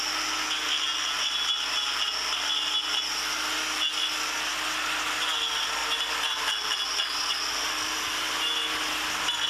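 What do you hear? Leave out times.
Hand-held power grinder running steadily as it trims down a cow's hooves.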